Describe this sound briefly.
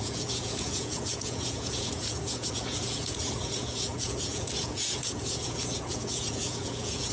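Jute twine scratching and rubbing as hands wind it round and round the fabric-covered top of a craft pumpkin, with a couple of small ticks, over a steady low hum.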